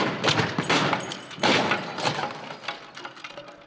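Crash-test SUV rolling over onto pavement: a run of heavy crashing impacts and scraping, the loudest in the first two seconds, then dying away.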